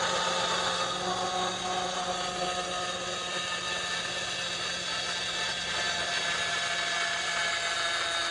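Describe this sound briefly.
Kainuo 4003 handheld marble cutter's 110 mm cutting disc running under load, sawing through a glazed ceramic tile.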